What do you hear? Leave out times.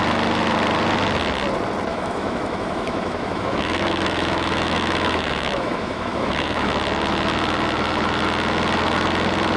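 A car's engine and road noise, heard from inside the cabin while driving slowly.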